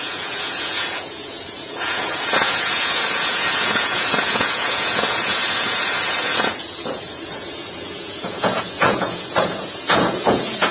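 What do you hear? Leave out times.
Plasma cutter cutting sheet metal: a loud, steady hiss of arc and air that drops back several times between cuts.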